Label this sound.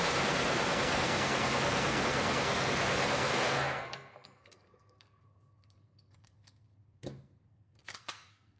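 submachine gun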